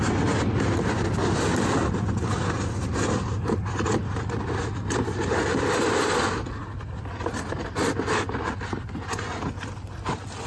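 Rustling and scraping with scattered light clicks over a faint, steady low hum. It grows quieter about six and a half seconds in.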